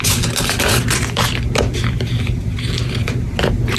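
Soft rustling and crinkling of paper banknotes and a clear plastic binder pocket being handled, in short scattered bursts that are thickest in the first couple of seconds and thin out after.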